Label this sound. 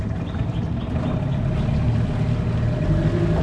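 outboard motor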